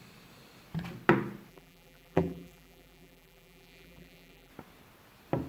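A few short, sharp knocks and clicks of handling: a quick pair about half a second in, the loudest of them, another a second later, a faint tick, and a last one near the end, over faint room tone.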